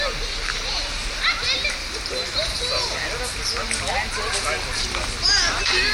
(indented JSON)
{
  "title": "Neckar in Tübingen - late summer activities on the Neckar river in Tübingen",
  "date": "2019-09-15 17:25:00",
  "description": "Spätsommeraktivitäten auf dem Neckar in Tübingen: Stocherkähne, Tretboote, Stehpaddler, Ruderboote. Kleine (aber laute) Leichtflugzeuge.\nLate summer activities on the Neckar river in Tübingen: Punting boats, pedal boats, paddlers, rowing boats. Small (but loud) light aircraft.",
  "latitude": "48.52",
  "longitude": "9.05",
  "altitude": "328",
  "timezone": "Europe/Berlin"
}